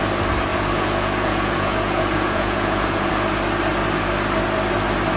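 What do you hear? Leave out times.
Steady machine hum and hiss from an appliance running in the room, holding several fixed tones without change.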